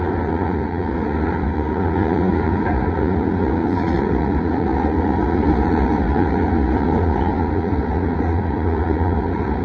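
Covered hopper cars of a freight train rolling past at close range: a steady noise of steel wheels running on the rails.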